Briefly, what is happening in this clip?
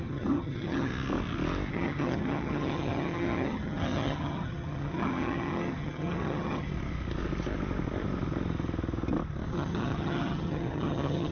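Dirt bike engine running close up as it is ridden, its pitch rising and falling over and over as the throttle is opened and closed.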